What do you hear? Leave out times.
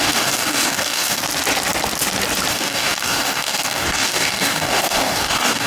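Pig leg roasting on a stick over a wood fire.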